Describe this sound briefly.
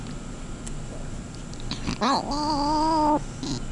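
A tabby cat making unusual squonking vocalizations.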